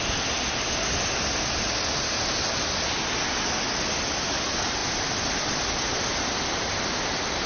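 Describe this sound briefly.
Steady rushing roar of a tall waterfall crashing onto rocks.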